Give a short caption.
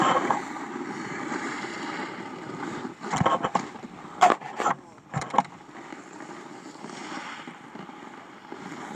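Snowboard sliding and scraping over packed snow, with wind rushing over the pole-mounted camera's microphone.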